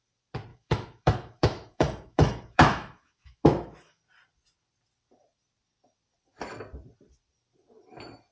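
A run of eight sharp hammer blows on metal, about three a second, on the front end of a 1966 Harley-Davidson FL being taken apart. A few lighter knocks and clatter follow near the end.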